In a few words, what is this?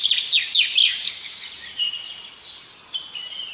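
bird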